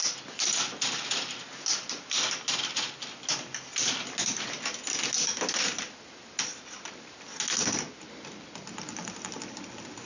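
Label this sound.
ball on track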